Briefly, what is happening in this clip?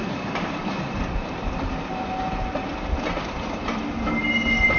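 Diesel-hauled heritage train on the move, its wheels clicking over rail joints under a steady rumble.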